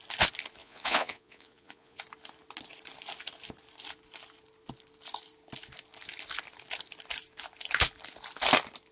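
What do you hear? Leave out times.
Foil wrappers of Panini Select soccer card packs crinkling and tearing as they are ripped open and handled, a run of sharp crackles in clusters with a couple of brief quieter spells.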